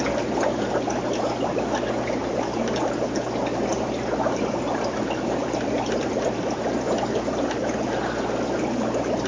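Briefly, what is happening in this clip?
Steady aquarium water noise, trickling and bubbling without a break, over a low steady pump hum.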